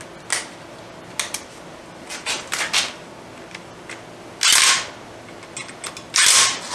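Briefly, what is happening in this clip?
About a dozen short, sharp bursts from a cordless impact driver running in the bolts of a water-pump bracket on an engine, some in quick runs of two or three, with faint clicks of metal parts between them.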